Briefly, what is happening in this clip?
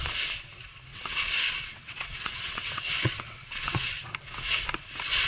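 Skis hissing and scraping over tracked snow in quick linked turns.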